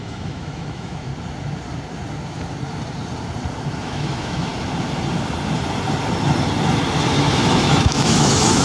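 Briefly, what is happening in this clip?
ChME3 diesel shunting locomotive, with its six-cylinder ČKD diesel, running light past.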